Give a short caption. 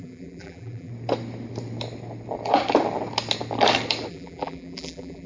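Clear plastic blister tray crinkling and crackling as it is handled and a small part is pried out of it.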